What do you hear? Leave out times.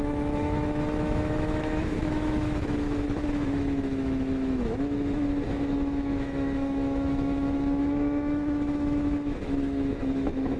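Suzuki GSX-R 750's inline-four engine holding a steady, high note at highway cruising speed.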